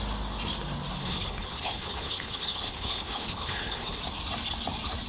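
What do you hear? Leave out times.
Single-bevel Japanese kitchen knife being ground on a wet water stone: repeated back-and-forth scraping strokes of steel on stone. The bevel is being worked until a burr forms on the edge.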